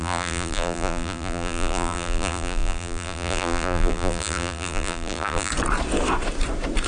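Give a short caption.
Close-miked mouth sounds of a person biting and chewing soft ice cream: irregular sharp clicks and short smacks, with no speech.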